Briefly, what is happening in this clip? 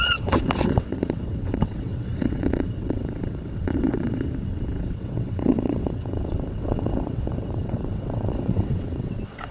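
A white kitten, thought to be a Turkish Angora, purring close to the microphone.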